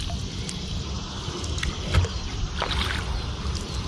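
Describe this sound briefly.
Kayak being paddled on calm lake water: irregular splashes as the paddle blades dip and pull, with water dripping and trickling off the blades, over a steady low rumble.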